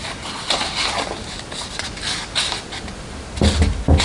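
Cardstock rustling and crinkling as hands fold and handle paper triangles for creasing, with a couple of soft knocks against the tabletop near the end.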